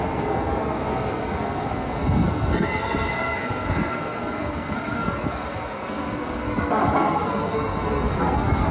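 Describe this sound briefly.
TriMet MAX Siemens SD660 light rail train rumbling in through the tunnel and drawing alongside the underground platform.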